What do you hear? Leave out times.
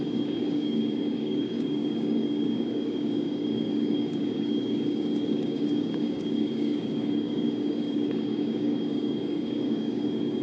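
A steady low droning hum with a faint constant high whine running under it.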